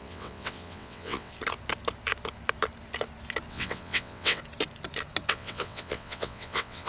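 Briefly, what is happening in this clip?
Wet refractory mix being stirred by hand in a galvanized steel bucket, the stirring rod scraping and clicking against the bucket's sides in a quick, irregular rhythm.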